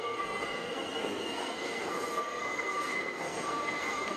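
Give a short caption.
New York City subway train running on steel rails with a steady rumble, its wheels squealing in several high held tones throughout.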